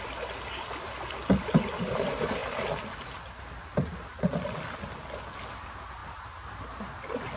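Canoe paddle strokes in calm water: the blade goes in with a splash and gurgles as it is pulled through, in two close pairs, about a second in and again about three and a half seconds in, with a fainter stroke near the end.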